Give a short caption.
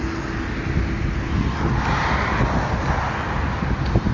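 Wind noise buffeting the microphone during a bicycle ride, a steady low rumble.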